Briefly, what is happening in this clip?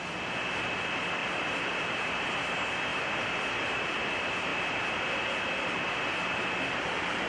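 Hiss of a band-limited radio communications channel.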